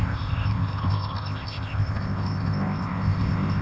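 Insects chirping in a fast, even pulse of high-pitched notes, with a low steady hum underneath.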